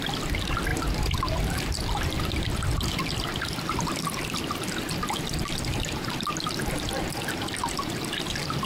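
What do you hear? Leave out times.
Shallow stream trickling faintly and steadily, a continuous patter of tiny splashes and drips.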